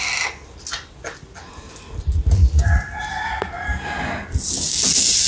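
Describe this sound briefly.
Margarine sizzling as it is brushed onto the hot plates of an electric hotdog waffle maker with a silicone brush.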